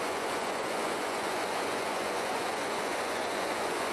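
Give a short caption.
Steady rushing of a fast river flowing over rapids and rocks.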